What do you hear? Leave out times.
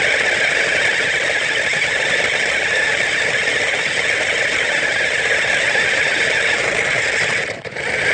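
Battery-powered remote-control toy car running.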